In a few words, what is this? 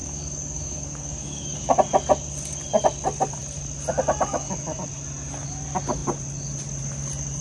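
chicken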